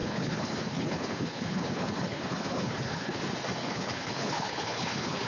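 Train running on the track: a steady rumble of wheels on rails with a dense rattle running through it.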